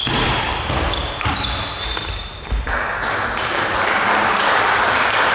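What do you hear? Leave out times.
A few sharp clicks of a table tennis ball struck by bats and bouncing on the table in a rally.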